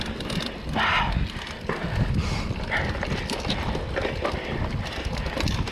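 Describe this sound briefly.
Mountain bike ridden hard over dirt singletrack: tyres rolling on dirt, with the chain and frame rattling and knocking over bumps and roots, and wind on the microphone.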